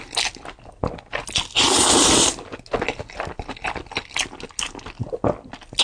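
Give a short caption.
Close-miked eating sounds: wet chewing and mouth clicks from a person eating saucy noodles and meat.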